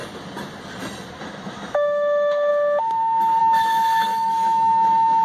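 Loaded grain hopper cars rumble through the crossing. About two seconds in, an ambulance horn starts a long, loud, steady blast. It begins as a buzzy tone and jumps to a higher, purer tone about a second later.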